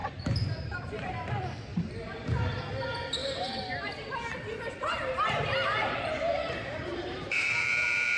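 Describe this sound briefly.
A basketball dribbled on a hardwood gym floor among players' calls, echoing in the gym.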